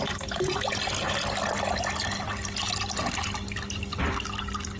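Reverse-osmosis water poured in a steady stream from a plastic jug into a plastic tub of salt water, splashing and gurgling, with a single louder knock about four seconds in.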